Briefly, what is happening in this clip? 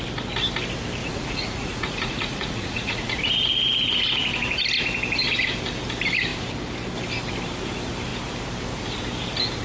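Wild birds chirping and calling.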